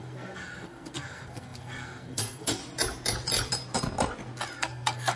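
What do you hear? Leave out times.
Hand tool knocking and prying at asphalt ridge cap shingles to loosen their nails.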